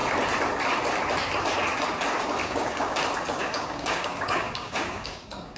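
Audience applauding, the clapping thinning to a few scattered claps and fading away near the end.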